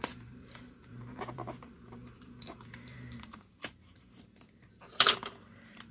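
Hands picking and scratching at the wrapping of a sealed package: a run of light clicks and scrapes, with a louder rustle about four and a half seconds in. A low steady hum runs underneath and stops a little past halfway.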